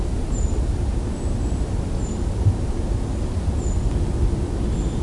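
Forest ambience: a steady low rumble, with a small bird's short, thin, high chirps about once a second.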